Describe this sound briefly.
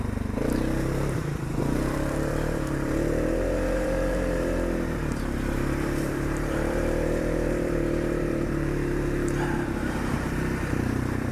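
Polaris Sportsman 570 ATV's single-cylinder four-stroke engine running under way, its pitch rising and falling again and again as the throttle is opened and eased.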